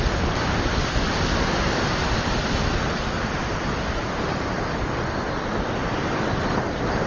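Steady rush of wind over the microphone of the Skywalker FPV plane's onboard camera as it glides in low to land, with no motor tone heard.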